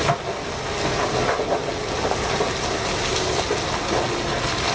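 A load of rock and coal sliding and pouring out of a giant mining dump truck's raised bed: a steady rushing, rattling noise with a few sharp knocks of falling rock.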